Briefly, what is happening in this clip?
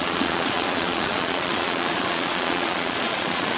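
River water rushing steadily over rocks, an even, unbroken noise.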